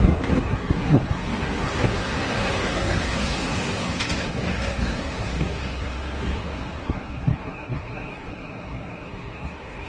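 Level crossing warning alarm starting as the amber lights come on, settling from about five seconds in into a fast, repeating yodelling tone. A road vehicle passes across the crossing in the first half, and wind rumbles on the microphone throughout.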